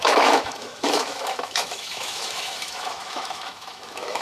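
A plastic perimeter gutter channel being pried back from a basement wall and footing by hand: a few sharp cracks and scrapes in the first second or two, then softer rustling and scraping.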